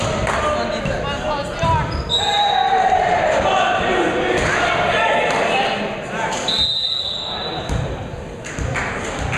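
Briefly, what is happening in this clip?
Echoing gymnasium sound: voices of players and onlookers talking and calling, with balls bouncing and slapping on the hardwood floor throughout. A short high-pitched tone sounds several times.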